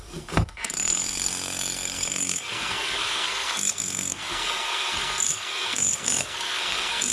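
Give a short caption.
Electric hammer with a chisel bit rapidly hammering out old brickwork and mortar inside a chimney flue.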